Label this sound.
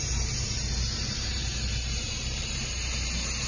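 hiss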